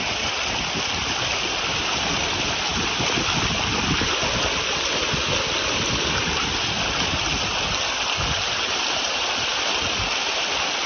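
Small shallow stream flowing steadily over stones and pebbles, a continuous babble of running water.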